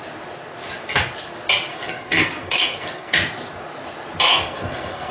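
Chapati dough being kneaded in a stainless steel bowl: light, irregular metallic clinks and knocks, about ten in all starting about half a second in, as the dough is pressed and turned and the bowl and bangles move.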